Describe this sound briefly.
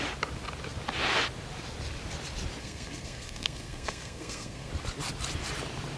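Hands seasoning salmon steaks on a wooden cutting board: light rustling, sprinkling and rubbing.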